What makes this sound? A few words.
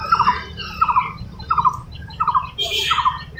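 bird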